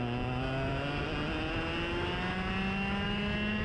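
Racing go-kart engine heard from on board the kart at speed. It gives a steady note whose pitch drifts slowly as the throttle changes.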